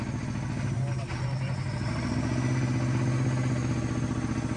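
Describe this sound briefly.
Ford F-250's diesel engine pulling hard under heavy load as the truck moves off in gear on oversized tractor tyres, heard inside the cab.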